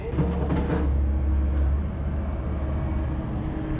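A small car's engine and road noise, a steady low drone running through most of the clip, with a brief voice near the start.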